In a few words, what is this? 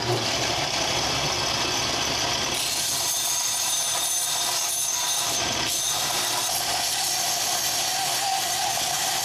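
grinder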